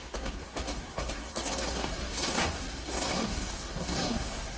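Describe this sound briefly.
Harley-Davidson V-twin engine running unevenly, its CV carburetor sputtering through the open intake with the air cleaner off. The owner suspects a float fault is behind the sputtering.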